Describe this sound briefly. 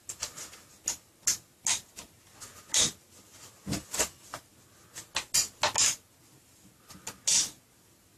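Hex key clicking and tapping as screws are turned into a clear plastic blaster shell.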